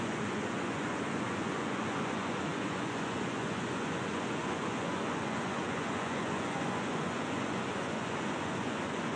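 Steady rush of falling water from an ornamental water garden: an even, unbroken noise.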